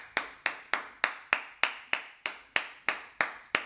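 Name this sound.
hand clapping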